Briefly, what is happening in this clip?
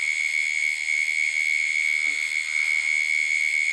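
Night-time chorus of calling insects.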